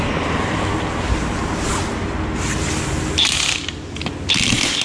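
Tool handling and a sharp click, then a DeWalt cordless impact wrench hammering in short bursts near the end, spinning off the 14 mm flywheel nut of a 110cc pit bike engine.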